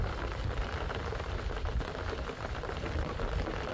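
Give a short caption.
Steady rain falling on rocky ground, a dense patter of drops over a low rumble.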